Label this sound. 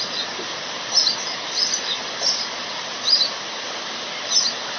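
rain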